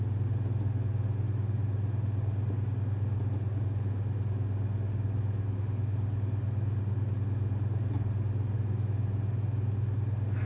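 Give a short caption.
A steady low hum with fainter constant tones above it, unchanging throughout.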